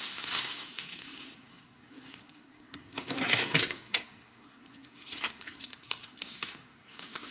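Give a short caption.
Bursts of food-prep rustling and crackling: cabbage leaves snapped and torn off the head, and plastic cling wrap crinkling as it is handled.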